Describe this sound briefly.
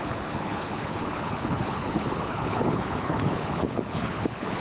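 A 1983 Bobcat skid-steer loader's engine idling steadily.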